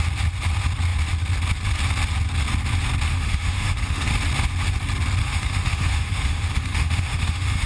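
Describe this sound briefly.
Motorcycle cruising at highway speed, heard from a camera on its handlebars: a steady low engine rumble mixed with wind and road noise, without any change in speed.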